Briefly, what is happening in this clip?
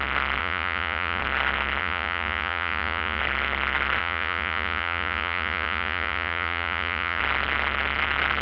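Single-engine light aircraft's piston engine and propeller droning steadily, heard from inside the cockpit.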